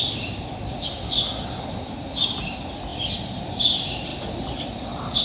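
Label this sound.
bird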